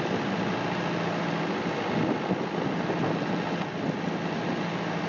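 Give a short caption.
Tractor engine running steadily, powering a 13-ton foot-operated log splitter, its note shifting slightly a few times as the splitter works.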